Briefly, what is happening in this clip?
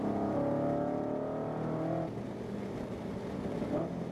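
Holden SS V8 engine heard from inside the cabin, driven hard on track: the engine note climbs as it accelerates and drops back at each gear change or lift for a corner, over and over.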